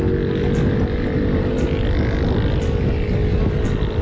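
A motor vehicle's engine running close by, a steady drone over rough road and wind noise, fading near the end.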